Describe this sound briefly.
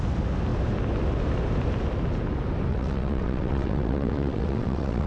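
Steady rush of wind buffeting the microphone as a tandem paramotor glides down with its engine stopped; no motor note is heard.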